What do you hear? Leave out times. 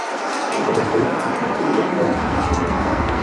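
Domestic pigeons cooing, with high chirps here and there.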